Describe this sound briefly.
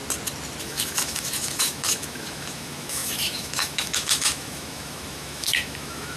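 Pink plastic tool scraping and breaking up pressed eyeshadow in its compact pan, heard as scattered crisp scratches and clicks.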